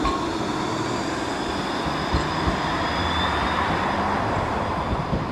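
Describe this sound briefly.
PESA Swing low-floor tram pulling away and passing close by: a high electric whine from its drive, rising in pitch as it gathers speed, with a few clicks and knocks from the wheels on the track.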